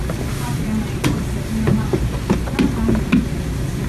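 A handful of light, sharp clicks and taps at irregular intervals as a person shifts his weight and grips the edge of an office desk, over a low room hum.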